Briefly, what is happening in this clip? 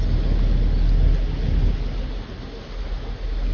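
Wind buffeting the microphone on a moving tour boat, over a steady low rumble from the boat's engine and the water.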